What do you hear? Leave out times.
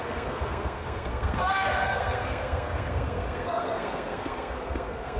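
Taekwondo sparring: the fighters' short sharp shouts (kihap) with their attacks.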